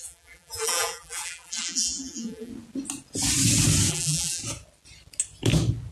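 Fine semolina poured from a drinking glass into a stainless steel mixing bowl, a dry hiss lasting about a second and a half. A glass clinks about half a second in, and a sharp knock of the glass comes near the end.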